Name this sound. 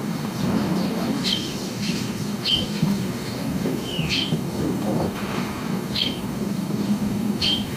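bird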